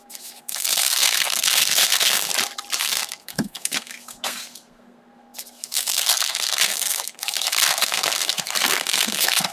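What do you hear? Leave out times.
Foil trading-card pack wrappers being torn open and crinkled by hand, one pack after another.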